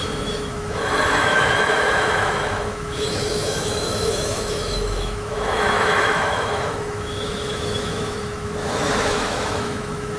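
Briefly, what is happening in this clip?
Slow, deep breathing of a person seated in a yoga breathing exercise.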